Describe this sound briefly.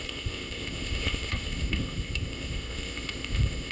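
Rumbling wind and motion noise on a moving camera's microphone along a bumpy trail, with scattered clicks and rattles throughout.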